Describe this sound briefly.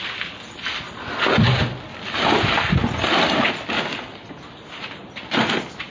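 Knocks and thuds of broken concrete and tile rubble being handled and dropped while a broken-open concrete tomb niche is cleared.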